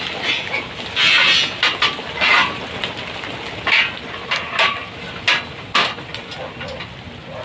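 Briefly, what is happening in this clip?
Steel reinforcing bars being bent and handled by hand: scattered metallic clinks and knocks.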